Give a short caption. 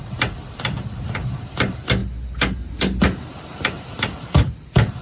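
A 1964 Fisher 500-C tube receiver, powered up at reduced voltage, giving irregular sharp clicks and pops, about fifteen in all.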